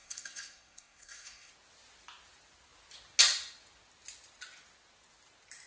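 Eggs being cracked into a mixing bowl: one sharp crack of shell against the bowl about three seconds in, with softer clicks and rustles of shell being pulled apart around it.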